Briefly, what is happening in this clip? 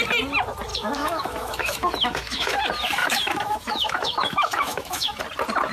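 Hens and roosters clucking as they feed, with many quick taps of beaks pecking at coconut halves and a plastic feed tray.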